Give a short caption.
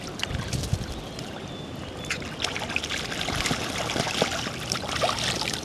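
Geese bathing in shallow river water: irregular splashing and dripping as they dip, shake and beat their wings on the surface.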